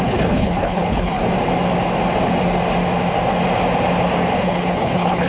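CTA rapid-transit train running steadily through a subway tunnel: an even rumble of wheels on rail with a constant low hum, heard from inside the front car.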